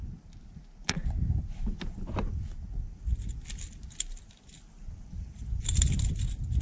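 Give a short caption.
Handling noise from unhooking a just-caught small peacock bass in a plastic kayak: scattered clicks and knocks with a metallic jangling rattle, typical of the stick lure's treble hooks, over low rumbling handling noise.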